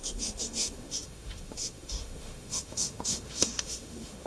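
Graphite pencil scratching across paper while drawing an outline, in short strokes several times a second, with a few light ticks of the pencil on the page.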